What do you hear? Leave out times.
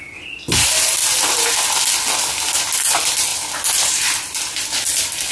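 Oil sizzling and crackling in a frying pan as egg-dipped cabbage leaves fry.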